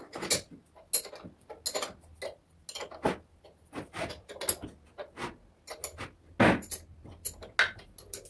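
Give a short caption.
Combination wrench clinking on the bolts of a Multilith 1250 compressor's end cover as they are tightened: irregular metal clicks.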